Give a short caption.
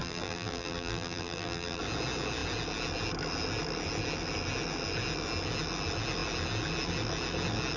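Mercury outboard motor running steadily at trolling speed.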